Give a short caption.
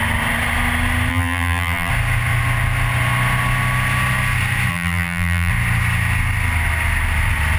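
Triumph Trophy motorcycle engine under way on the road, its pitch rising and falling several times as the rider speeds up, changes gear and eases off. Strong wind rush on the bike-mounted microphone runs underneath.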